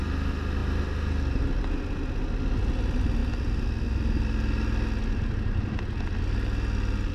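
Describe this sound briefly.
BMW F750 GS parallel-twin engine running at road speed, under heavy wind and road noise on the mic.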